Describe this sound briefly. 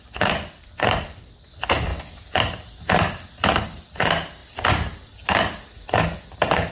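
Echo Speed Feed string-trimmer head clicking as its top ring is turned clockwise by hand, winding trimmer line onto the spool.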